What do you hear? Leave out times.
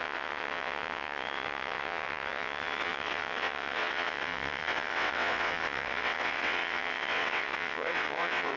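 A tennis rally on a grass court.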